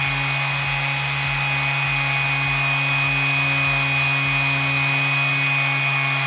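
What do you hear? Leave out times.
Electric orbital sander set to its lowest speed, with 120-grit paper, sanding a 3D-printed PLA part to flatten the print's layer lines. The motor runs at a steady pitch along with the rub of the paper on the plastic.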